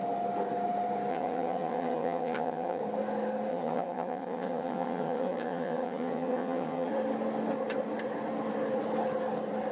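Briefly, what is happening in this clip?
Running sound of a JR Yamanote Line E231-500 series electric train: the traction motors' VVVF inverter whine rises in pitch as the train picks up speed.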